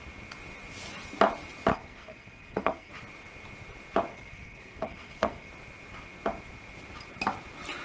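About ten light, irregular clicks and taps of small hand tools working the metal contacts and plastic parts of a TT-scale model train, with a faint steady high tone in the background.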